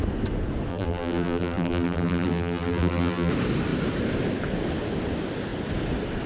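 Ocean waves surging and breaking over a rock ledge, a loud, continuous rush of white water that swells about three seconds in, with wind buffeting the microphone.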